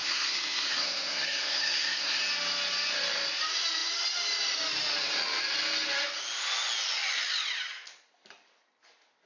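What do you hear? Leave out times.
Handheld power tool running at high speed as it trims the cured fiberglass edge of a resin composite layup.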